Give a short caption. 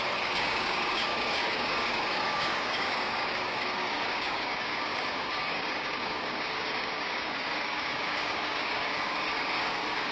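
Peanut wet-peeling machine running steadily, its motor, belt drive and peeling rollers making a constant, even mechanical noise as peanuts are fed through.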